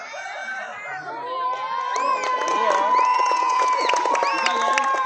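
A group of children shouting and cheering, getting louder about a second in, with one voice holding a long, steady high call over the others.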